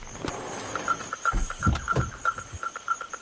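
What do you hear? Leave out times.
Frogs and insects calling: many short clicks.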